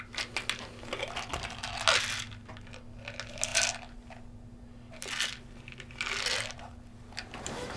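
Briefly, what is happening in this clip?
Bed covers rustling and small clicks and rattles of pills being handled, in irregular short bursts, over a faint steady low hum.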